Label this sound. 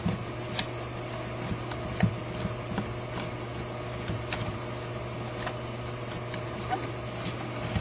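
carburetor parts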